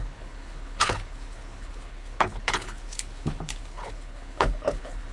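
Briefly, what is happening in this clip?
Dishes and utensils clinking and knocking, many small sharp knocks in a row, with a few stretches of hissing noise.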